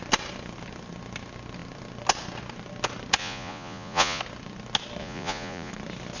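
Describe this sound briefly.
A steady low hum and hiss, broken by about eight sharp clicks at irregular intervals.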